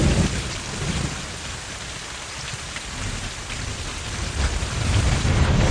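Heavy downpour with rolling thunder: a steady rush of rain and a deep rumble that is loud at the start, eases, then swells again toward the end.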